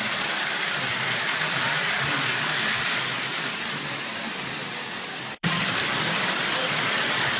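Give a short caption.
Steady rushing noise of O-gauge model trains running on three-rail track, mixed with the hubbub of a busy exhibition hall.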